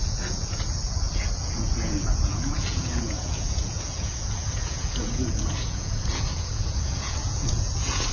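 Steady high-pitched drone of an insect chorus, over a low rumble.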